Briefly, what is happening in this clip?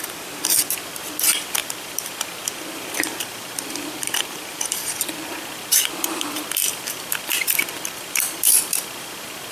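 Steel tweezers clicking and scraping against a euro lock cylinder's plug and its small pin tumblers as the pins are picked out. The sound is scattered light, sharp metallic clicks at an irregular pace.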